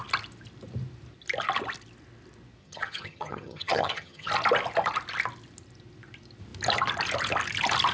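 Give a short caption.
Bathwater splashing and sloshing in a bubble bath in uneven bursts of varying length.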